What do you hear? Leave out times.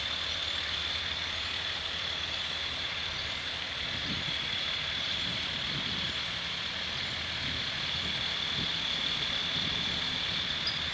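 Engines of a slow-moving vehicle convoy running at low speed.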